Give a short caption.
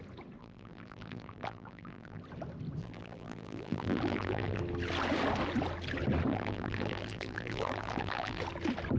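Kayak paddling: paddle blades dipping and splashing, with water dripping and lapping at the hull.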